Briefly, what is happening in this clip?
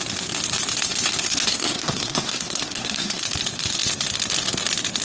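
Bonfire of leafy green branches burning hard: dense crackling and popping over a high hiss.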